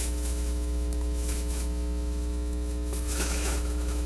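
Steady electrical mains hum, a constant low buzz with a stack of even overtones, from the sound or recording system.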